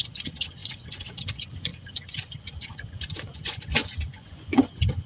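Irregular light clicks and ticks, several a second, from close-up handling of fishing tackle and live shrimp bait as the shrimp is put on the hook.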